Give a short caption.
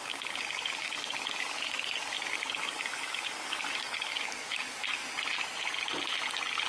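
Airbrush being back-flushed: compressed air forced back through the lacquer thinner in the colour cup, bubbling with a steady fine crackle.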